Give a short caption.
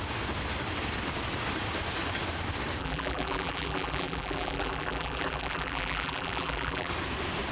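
Loaded ethanol tank cars of a long freight train rolling past a level crossing: a steady rumble and clatter of steel wheels on the rails.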